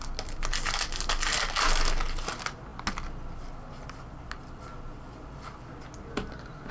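Foil wrapper of a trading-card pack crinkling and tearing as it is ripped open, loudest about one and a half seconds in, followed by faint ticks of the cards being handled.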